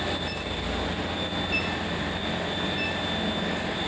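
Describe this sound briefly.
A 70 kW induction melting furnace running under power on test. A steady high-pitched whine sits over a constant low hum.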